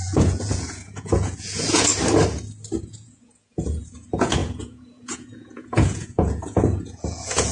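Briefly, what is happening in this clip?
Hands handling and fitting small rubber anti-vibration mounts and their metal bolts on a chainsaw body: irregular clicks, taps and light rustling of parts against plastic and metal.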